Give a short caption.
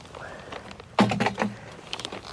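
Garden-work handling noise.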